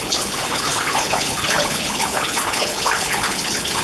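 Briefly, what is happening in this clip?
Water from a rock fountain's spout pouring as a thin stream into a small pool among rocks, a steady splashing.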